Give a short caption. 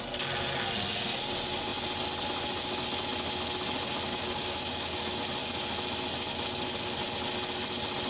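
Myford ML7 metal lathe spinning up and running steadily with a brass workpiece in the chuck.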